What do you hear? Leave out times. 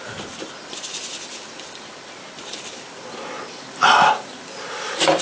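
Bristle brush scrubbing acrylic paint and gel medium across paper on a board, in two long spells of quick strokes.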